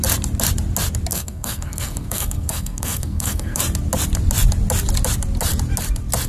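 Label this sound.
spray bottle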